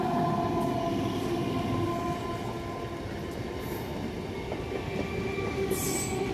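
Electric suburban local train, an EMU running under overhead wires, passing close by. Its carriages rumble steadily over the rails with a continuous squeal from the wheels, and short hissing bursts come near the end.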